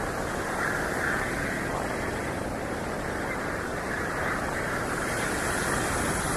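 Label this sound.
surf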